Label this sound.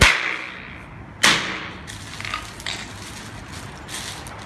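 hammer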